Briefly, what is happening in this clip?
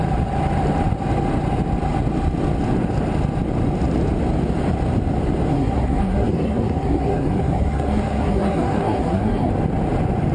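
Motorcycle riding steadily along a road, its engine running under a constant rush of wind and road noise. The level holds even, with no sharp events.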